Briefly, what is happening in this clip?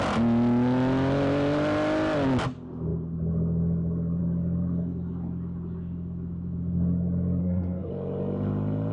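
BMW G82 M4 Competition's S58 twin-turbo straight-six with an Akrapovic titanium exhaust, accelerating hard.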